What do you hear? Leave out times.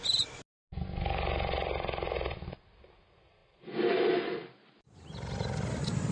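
Rapid, regular hoofbeats of a running horse.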